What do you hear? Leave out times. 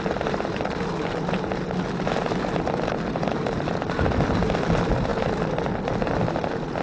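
Jeep Wrangler JKU driving down a gravel trail: engine running under a dense, steady rush of tyre and road noise.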